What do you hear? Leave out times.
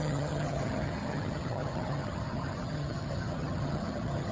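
Passing motor traffic.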